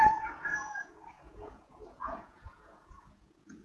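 Short high-pitched whining cries, bunched in the first second and coming again briefly about two seconds in.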